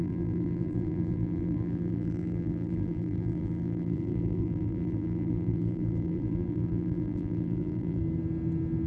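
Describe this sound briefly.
Inside the cabin of a Southwest Airlines Boeing 737-800 climbing out after takeoff, its CFM56-7B turbofan engines drone steadily. A strong low hum sits over a dense rumble.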